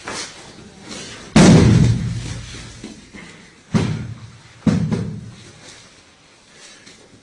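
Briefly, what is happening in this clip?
Bodies hitting the training mats during jiu-jitsu throws and breakfalls. There are four sharp thuds.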